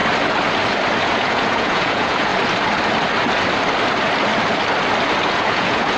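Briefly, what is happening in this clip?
Small creek running over rocks in a small cascade: a steady, even rush of water.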